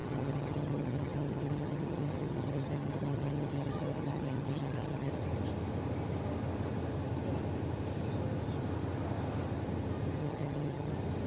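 2012 NABI 416.15 diesel transit bus, heard from on board, with its engine running steadily and no distinct events.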